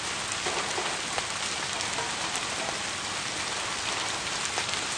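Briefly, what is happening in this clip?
Steady rainfall: an even hiss of rain with many fine individual drop ticks through it, holding constant without a break.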